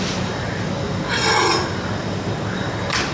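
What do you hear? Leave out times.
A Damascus chef's knife and a raw chicken breast handled on a wooden cutting board.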